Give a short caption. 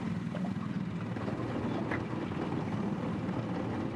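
Outboard motor running steadily, driving a small aluminium boat along at speed.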